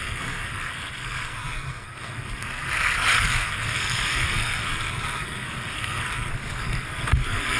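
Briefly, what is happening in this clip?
Skis sliding and scraping over packed snow, the hiss swelling and fading with each turn, over a steady low rumble of wind on the microphone.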